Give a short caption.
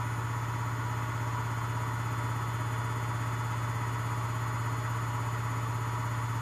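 Samsung front-loading washing machine in its spin cycle, the drum turning at a steady speed with a steady low hum from the motor and drum.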